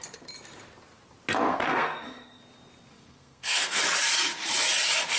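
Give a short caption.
Metal tool scraping and clinking on a 1937 Chevy 216 cast-iron cylinder head as its split copper exhaust-port inserts are worked out.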